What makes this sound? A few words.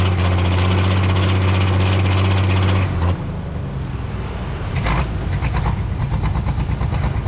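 tractor engine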